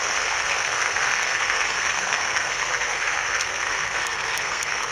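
A crowd of football supporters applauding, a dense and steady clapping.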